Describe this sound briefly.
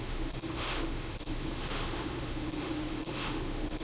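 Computer mouse clicking.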